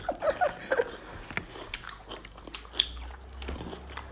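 Close-up chewing and biting of food, with irregular crisp crunches and mouth clicks.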